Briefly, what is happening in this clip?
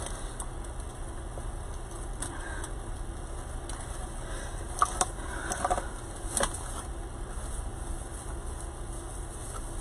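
Hands handling a wreath of deco mesh and tinsel branches.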